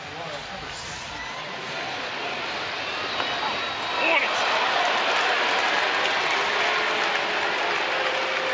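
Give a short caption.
Ballpark crowd noise.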